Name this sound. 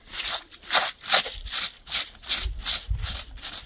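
broom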